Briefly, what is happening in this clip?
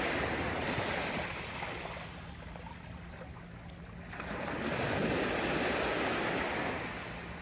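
Small waves of a calm Mediterranean sea lapping and washing up over a pebble-and-sand shore.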